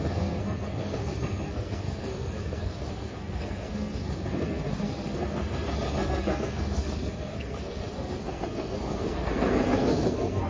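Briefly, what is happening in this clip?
Freight cars of a mixed freight train (boxcars, tank cars and covered hoppers) rolling past on straight track.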